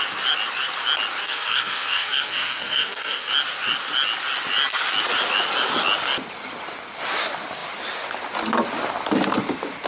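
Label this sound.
frog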